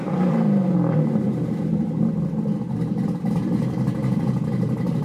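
A car engine running steadily, coming in suddenly just after the start, with a brief shift in pitch about half a second in.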